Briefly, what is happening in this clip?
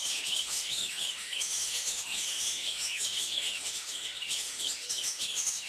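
Many small caged birds chirping and squeaking together in a dense, unbroken, high-pitched chatter.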